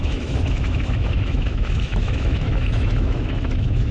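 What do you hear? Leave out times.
Wind rushing over the microphone of a camera on a moving mountain bike, a heavy low rumble with a constant patter of small rattles and knocks from the bike on the trail.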